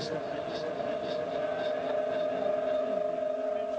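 Stadium crowd ambience under a steady hum of several held tones that do not change in pitch.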